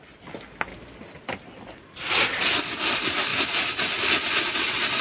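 A plastic bag of cucumbers being handled, rustling and crinkling densely from about one and a half seconds in. Before that come a few faint clicks, such as salt or the contents being dropped into it.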